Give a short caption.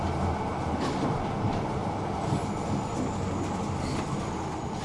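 Electric tram running on its rails.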